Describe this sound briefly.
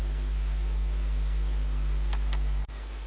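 Steady low electrical mains hum with a few faint computer-mouse clicks, the last two close together.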